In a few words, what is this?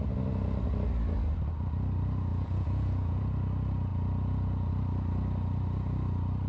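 motorcycle engine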